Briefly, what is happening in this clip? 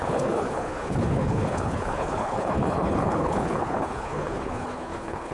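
Night wind ambience.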